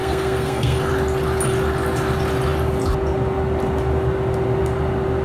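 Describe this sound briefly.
Water running from a tap into a plastic bottle that is being filled to a marked line, with a few light knocks of the bottle.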